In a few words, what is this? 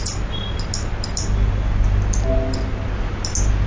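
computer mouse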